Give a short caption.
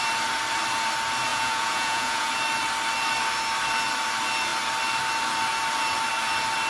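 Handheld hair dryer running steadily, a rush of air with a fixed whine from its fan motor, heat-setting freshly airbrushed pearl paint on a crankbait.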